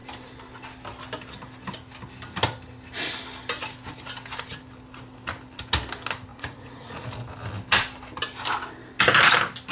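Plastic retaining clips and metal chassis parts of an opened JVC HR-S7200 S-VHS VCR clicking and clattering under the hands as the tuner board is unclipped: scattered sharp clicks and taps, with a brief scrape about eight and a half seconds in.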